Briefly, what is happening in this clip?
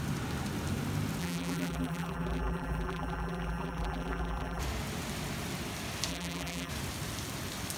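Heavy rain pouring steadily on pavement.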